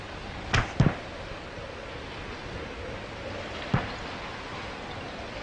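Three sharp, short hits from a film soundtrack, two in quick succession about half a second in and a single one near the end, over a faint steady hiss.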